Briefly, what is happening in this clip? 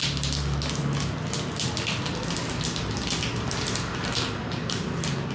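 Plastic wrapper of a Cadbury Fuse chocolate bar crinkling and crackling as it is torn open and peeled off the bar.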